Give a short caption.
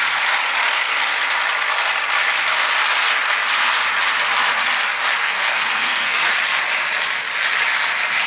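Battery-powered toy electric train running round its track.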